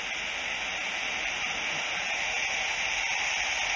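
Steady hiss and static of an open phone line on air with the caller saying nothing.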